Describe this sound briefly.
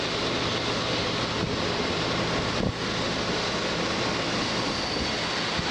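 Passenger train running, heard from inside the carriage: steady rolling noise.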